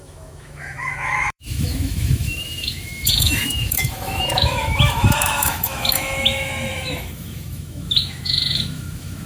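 Chickens and small birds calling in the background, a run of short clucks and chirps over a low rumble, starting about one and a half seconds in and thinning out near the end.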